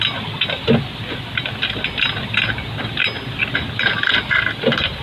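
Irregular metallic clicks and clinks as the steel travel-pedal bracket of a Komatsu PC60 excavator is worked loose and pulled off by hand.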